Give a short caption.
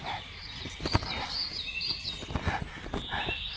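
Small birds chirping over and over in the background, with soft rustling and crackling as a large sheet of paper is unfolded and handled.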